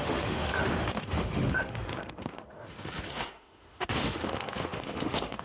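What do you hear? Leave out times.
Loud rustling and crackling handling noise close to the phone's microphone.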